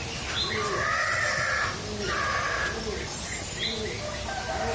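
Birds chirping and cooing, with a louder animal call about one to two seconds in.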